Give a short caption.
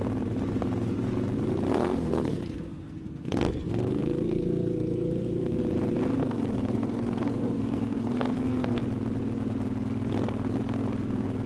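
ATV engine running on a trail ride at a steady pace.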